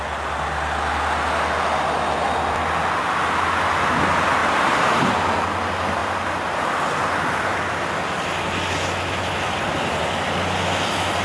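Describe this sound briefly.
Norfolk Southern diesel locomotives approach at the head of a double-stack container train, their engines running with a steady low drone that grows louder as they near.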